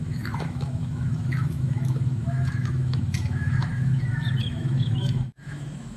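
A steady low hum with scattered light clicks and a few faint high chirps; the sound cuts out for a moment near the end.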